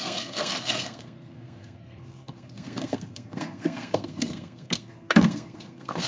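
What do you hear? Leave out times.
Tap water running into a sink of small clams, with the shells clattering and clicking as they are rinsed. The water runs in long stretches.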